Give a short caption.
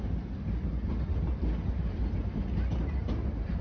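Narrow-gauge tourist train running, heard from an open-sided carriage: a steady low rumble of wheels on the rails with scattered clicks from the track.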